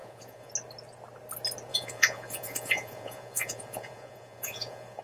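A man drinking water from a glass bottle: faint swallows and small sloshing, dripping clicks of the water in the bottle, irregular throughout.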